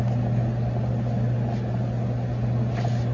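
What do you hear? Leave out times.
GE Imagination 10 kg top-load washing machine draining its wash water.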